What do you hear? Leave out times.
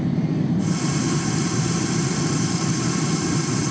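Heavy engine running with a steady low rumble.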